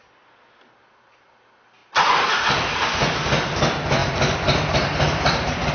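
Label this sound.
motorcycle engine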